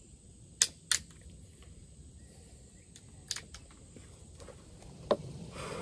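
A few sharp clicks from a muzzleloading rifle being handled: two quick clicks about a second in, single clicks later, and a soft rustle near the end.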